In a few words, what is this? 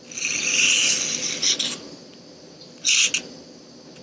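sandpaper letter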